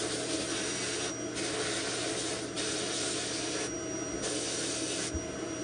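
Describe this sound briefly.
Sandblasting cabinet.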